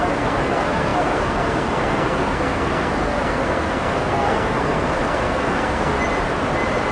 Depuis la passerelle St Laurent réservée aux piétons et cyclistes, les remoux de l'Isère et les passants.